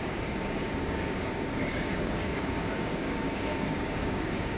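New York City subway train running, heard from inside the car: a steady rumble with a faint steady whine over it.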